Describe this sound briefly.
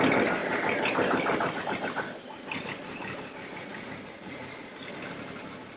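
Case 1270 tractor's diesel engine just after a cold start, having sat all winter.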